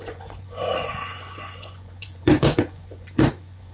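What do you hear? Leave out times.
Wet mouth sounds from a man holding a super-hot pepper chocolate in his mouth.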